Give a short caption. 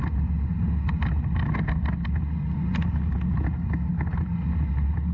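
Steady low rumble of wind buffeting and road noise on a camera mounted to a vehicle riding downhill.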